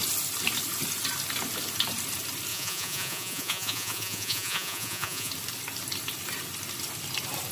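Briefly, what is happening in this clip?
Garlic cloves, cumin and asafoetida frying in hot desi ghee in a small kadhai: a steady sizzling hiss dotted with small crackles.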